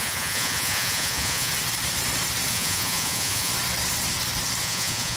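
N gauge model electric train running on the track through a turnout: a faint, steady motor hum and wheel rumble, growing slightly quieter near the end.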